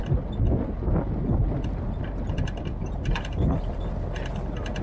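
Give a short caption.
WWII-style military Jeep driving slowly over a rough gravel forest track: a steady low engine drone under frequent, irregular knocks and rattles from the body and suspension jolting over the ruts.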